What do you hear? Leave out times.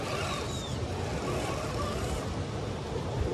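Axial SCX10 III radio-controlled rock crawler, with a brushed 550-size motor, crawling slowly up bare rock, its motor and drivetrain running under a steady rumble of wind on the microphone. Small birds chirp now and then.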